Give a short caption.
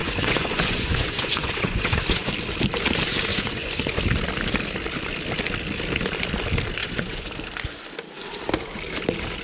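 Mountain bike descending rocky singletrack: a constant rumble of knobby tyres over stones and roots, with the frame, chain and suspension clattering at each rock hit.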